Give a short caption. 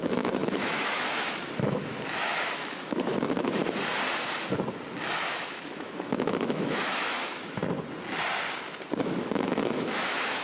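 A 140-shot, 30 mm category F4 firework cake firing.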